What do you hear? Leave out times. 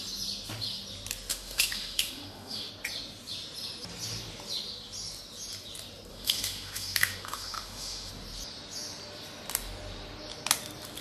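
Eggs cracked one after another on the rim of a glass bowl.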